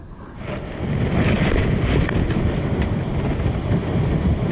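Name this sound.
wind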